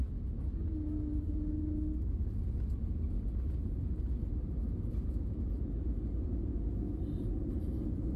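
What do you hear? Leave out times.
Cabin noise of an Airbus A320neo landing and rolling out on the runway: a steady low rumble from the wheels and engines.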